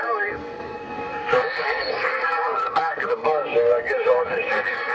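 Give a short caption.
Voices of distant stations coming in over a Uniden Grant LT CB radio's speaker on channel 11 (27.085 MHz). They sound thin and hard to make out, with a steady tone running under them. These are loud long-distance stations talking over the channel.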